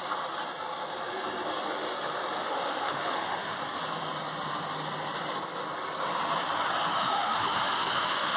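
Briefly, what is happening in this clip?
H0-scale model trains running on the layout's track: a steady mechanical whirr and rattle that grows louder and softer as trains pass close by.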